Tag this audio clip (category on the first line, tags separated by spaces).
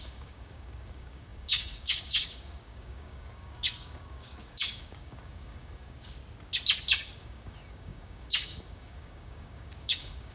Soundscapes > Nature
nature cows farm rooster birds field-recording countryside